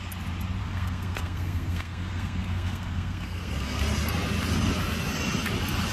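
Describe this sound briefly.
Heavy diesel engine of earthmoving machinery running steadily.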